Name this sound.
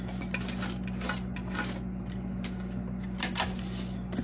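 sewing machine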